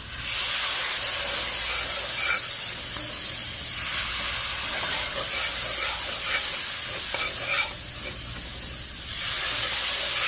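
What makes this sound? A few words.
sizzling curry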